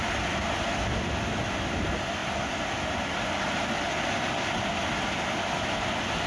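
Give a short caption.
Drying blowers of a CSB rollover car wash running, a steady, loud, even blowing of air over the car.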